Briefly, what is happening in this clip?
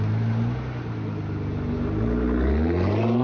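Nissan GT-R R35's twin-turbo V6 pulling away hard.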